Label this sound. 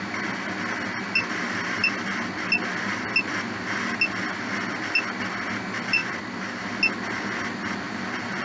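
ghost app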